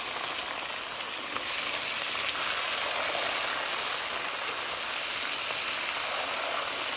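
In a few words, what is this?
hiss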